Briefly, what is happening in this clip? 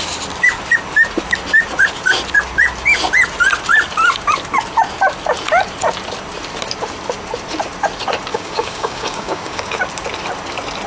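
Newborn puppies squeaking and whimpering in quick, high-pitched squeals.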